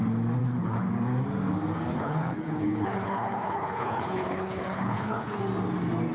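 Engines of several Bomber banger-racing cars running and revving at once, their pitches rising and falling over each other. A single sharp knock near the end.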